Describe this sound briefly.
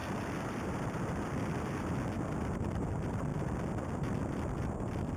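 A Mitsubishi Lancer Evo III rally car at speed on gravel: its turbocharged four-cylinder engine runs under heavy wind rush on a bonnet-mounted microphone, with steady road and tyre noise.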